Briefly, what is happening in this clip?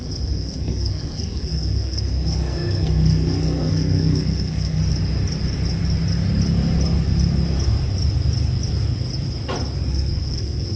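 A steady high-pitched trill that never lets up, over a low hum.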